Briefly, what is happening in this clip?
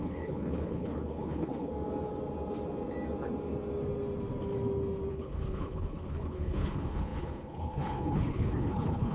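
Electric tram under way: rumble of wheels on rails, with the whine of the traction motors gliding slowly up and down in pitch as it speeds up and slows.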